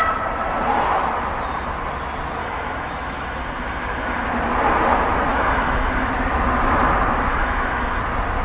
under the pedestrian bridge, Muggenhof/Nuremberg
highway and train sounds reflected off the bottom of the bridge